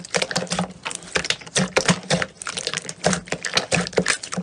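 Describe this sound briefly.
Hands pressing and squeezing a bowl of glossy slime: a dense run of wet crackling clicks and pops.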